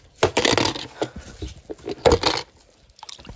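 Water splashing twice in a plastic tub, about two seconds apart, as a hand plunges into it.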